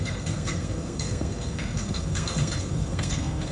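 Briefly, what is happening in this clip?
Food sizzling on a teppanyaki iron griddle while metal spatulas clink and scrape against the plate.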